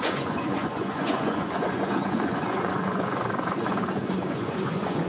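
Yamaha 200 outboard motor running steadily at idle as the boat manoeuvres at low speed.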